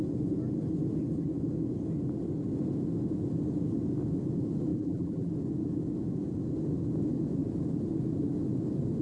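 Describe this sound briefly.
Steady low drone of engine and airflow noise inside the cabin of a Boeing 737 climbing out after takeoff.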